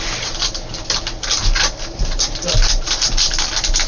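Crinkling and rustling as a foil trading-card pack is handled and torn open, with cards shuffled between the hands, plus a soft low bump near the middle.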